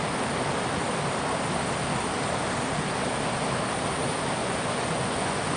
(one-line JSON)
{"title": "種瓜坑溪, 埔里鎮 Nantou County - River and Insect sounds", "date": "2016-06-07 11:14:00", "description": "Sound of water, Insect sounds, River, In the center of the river\nZoom H2n MS+XY", "latitude": "23.94", "longitude": "120.90", "altitude": "522", "timezone": "Asia/Taipei"}